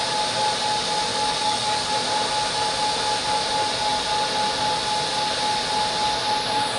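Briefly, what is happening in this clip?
Pulsed TIG welding arc on stainless steel tube, a steady hiss with a constant whine.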